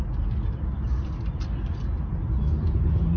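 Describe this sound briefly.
A big diesel truck driving by.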